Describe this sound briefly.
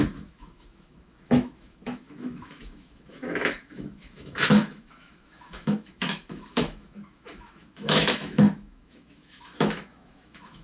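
A paramotor cage hoop and its netting being handled and forced onto a tight frame joint: a string of irregular knocks, scrapes and rustles of plastic, metal and netting.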